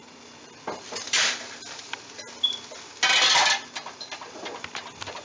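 Metal stockpot lid lifted off a cooking pot, with clanks and clinks of metal cookware and one brief ringing clink. Two harsh scraping rasps stand out, the louder, half-second one a little past the middle.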